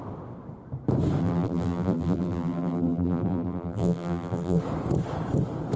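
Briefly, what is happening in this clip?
Aerial fireworks shells launching and bursting, heard from close to the launch site. Sharp bangs and crackles sit over a rolling low rumble.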